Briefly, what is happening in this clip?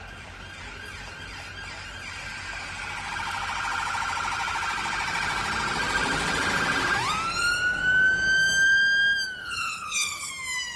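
Emergency-vehicle siren in the street.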